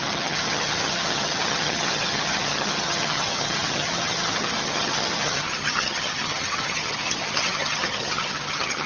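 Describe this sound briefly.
Stream water pouring out of a stone culvert into a pool, a steady rush and splash.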